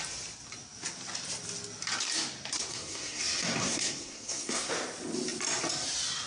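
Irregular clicks, knocks and light clatter of hands handling a power wire and plug while connecting a table fan.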